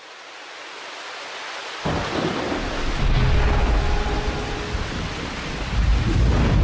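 Thunderstorm: a steady rain hiss fades in, then thunder breaks in suddenly about one and a half seconds in and rumbles on, swelling again near the end.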